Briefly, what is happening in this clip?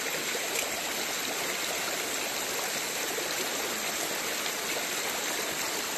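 Steady rushing of a shallow stream running over rocks.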